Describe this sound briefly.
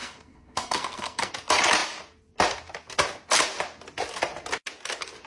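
Gun reload sounds: a string of sharp mechanical clicks and clacks of magazines and bolts, in clusters with short pauses, as several reload sequences play one after another.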